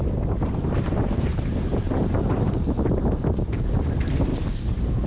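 Wind buffeting the microphone with the steady rush of wind-blown sea and spray under a wing-foil board riding fast downwind.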